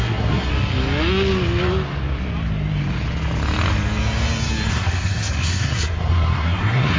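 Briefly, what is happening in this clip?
Several off-road engines, quad bikes and motocross bikes, revving on a dirt track: overlapping engine notes climb and drop in pitch as the riders throttle on and off around the circuit.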